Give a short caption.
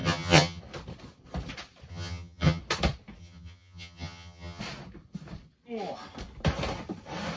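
Black plastic storage crates being handled and stacked: a series of sharp plastic knocks and clatters.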